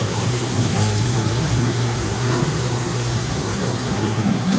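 Steady low hum and hiss of room noise, like an air conditioner or fan running, with a few faint crackles near the end.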